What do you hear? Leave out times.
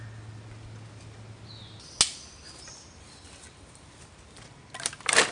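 Wild birds chirping.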